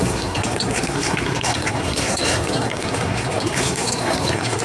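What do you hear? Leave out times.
A kitten eating wet cat food from a dish close to the microphone: irregular, wet clicks and smacks of chewing and licking.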